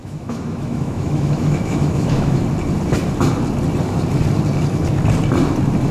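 Steady low rumble of an underground parking garage's enclosed air, with a few faint footsteps clicking on the concrete floor.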